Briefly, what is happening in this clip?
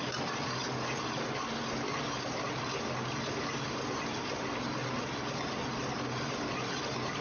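Whole wheat flour frying in ghee in an aluminium kadai, a steady low sizzle, while a metal ladle stirs and scrapes through it, with a light clink or two. The flour is nearly roasted and is starting to release its ghee.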